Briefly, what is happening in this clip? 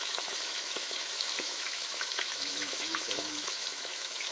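Marinated quail deep-frying in a black iron kadai of hot oil: steady sizzling and bubbling with scattered crackles, as the pieces are turned with a wire-mesh skimmer.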